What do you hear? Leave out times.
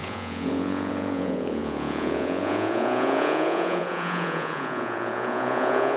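Exhaust note of a VW Golf Mk5 through a custom stainless-steel sport exhaust with twin tailpipes.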